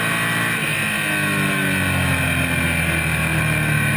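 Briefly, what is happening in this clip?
Stock car's racing engine heard from inside the cockpit at speed. Its pitch climbs.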